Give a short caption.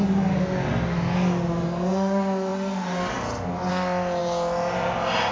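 Rally car's engine revving hard as the car approaches along the stage road, its note shifting up and down in pitch.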